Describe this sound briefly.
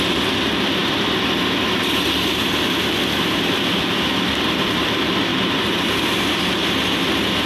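Whole boiled eggs frying in hot oil with pepper and turmeric in a shallow pan.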